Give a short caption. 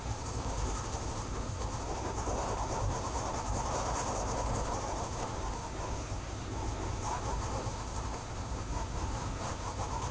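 A colored pencil scratching on paper in bouts of short back-and-forth strokes as a dark area is shaded in, over a steady low hum.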